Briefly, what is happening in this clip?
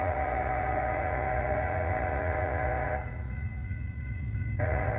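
Diesel locomotive's multi-chime air horn blowing a sequence of blasts: long, short, long, long, short.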